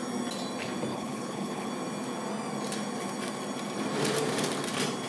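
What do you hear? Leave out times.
An electric kitchen appliance motor running steadily.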